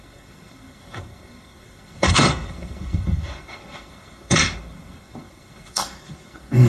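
A series of sharp knocks and thuds, door-like bangs with quiet between them. The loudest comes about two seconds in, with more near the end.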